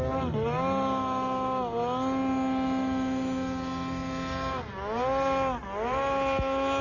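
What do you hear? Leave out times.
Two-stroke snowmobile engines running hard at high revs in deep powder.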